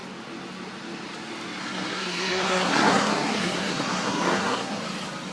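A motor vehicle passing by, its noise swelling to a peak about two and a half seconds in and then fading away.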